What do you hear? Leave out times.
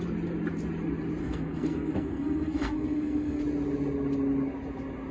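Boat motor running steadily.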